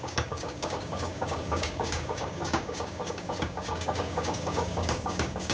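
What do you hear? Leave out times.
Belt-driven mechanical power hammer running and striking a red-hot steel blank on its die in rapid, repeated blows, over the steady hum of its electric motor.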